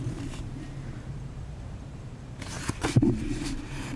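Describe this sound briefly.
Handling noise of a phone and a paper setup-code card: scattered light clicks and rustles.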